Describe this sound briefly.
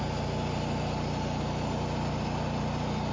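Wood-Mizer portable band sawmill's engine idling.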